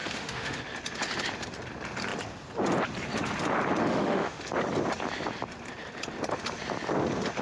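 Polygon Siskiu N9 mountain bike riding down a dirt flow trail: tyres rolling over the ground with a constant run of quick clicks and rattles from the bike, and louder rushing surges about two and a half seconds in and again near the end.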